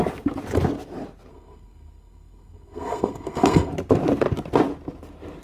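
A cardboard plastic-model kit box being handled and turned over, its sides rubbing and scraping against the hands in two bouts, the second with a few sharp knocks.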